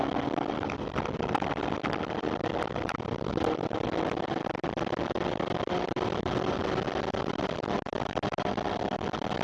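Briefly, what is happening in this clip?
Formula Vee race car's air-cooled Volkswagen flat-four running hard, heard on board over heavy wind and road noise, its pitch rising and falling repeatedly with gear changes and corners.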